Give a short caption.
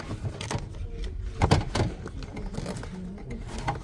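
Handling noise: a few light, irregular taps and rustles as paper writing pads are touched and shifted in a display rack.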